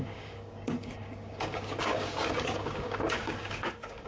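Plastic action figure handled and run on its bottom rollers across a hard tabletop: a few sharp clicks and knocks, with a short stretch of rattling about two seconds in.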